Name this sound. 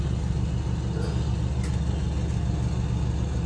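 cat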